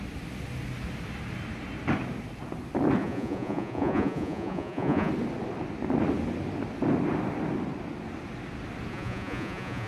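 Water-show fountain jets firing in a series of six sudden blasts, about one a second, each a thump followed by the hiss of rushing water, over a steady wash of falling spray.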